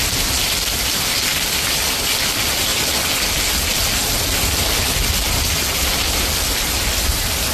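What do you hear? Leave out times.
Heavy rain falling steadily in a dense, even hiss of drops, with a low rumble that comes and goes underneath.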